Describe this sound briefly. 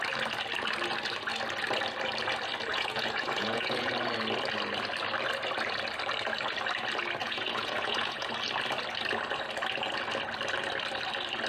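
Tap water pouring steadily into a basin of water while hands rinse and rub raw squid in it, with small splashes and sloshing throughout.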